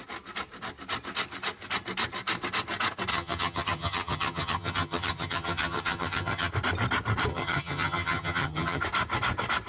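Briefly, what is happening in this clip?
A piece of coconut grated on a stainless steel box grater, in quick, steady rasping strokes.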